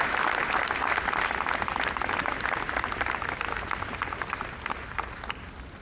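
Crowd applauding, the clapping gradually dying away to a few scattered claps near the end.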